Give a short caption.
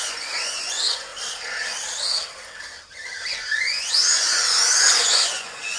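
LC Racing short course RC truck's brushless motor (Racerstar 2845 5900kv on a 2S LiPo) whining as the truck is driven hard, the high whine rising and falling again and again as it speeds up and slows, over a gritty rasping noise.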